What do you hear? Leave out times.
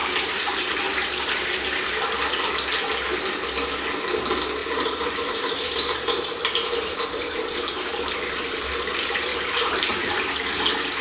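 Water running steadily from a chrome mixer tap into a ceramic washbasin, the stream splashing down by the drain.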